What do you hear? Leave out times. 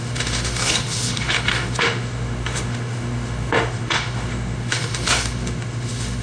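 A deck of reading cards being shuffled by hand, the two halves worked together in sharp card clicks and snaps that come in irregular clusters, over a steady low hum.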